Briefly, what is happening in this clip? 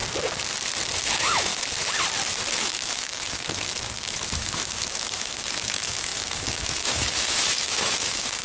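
Nylon tent fabric rustling and crinkling as a snow-covered tent is taken down, under a steady hiss.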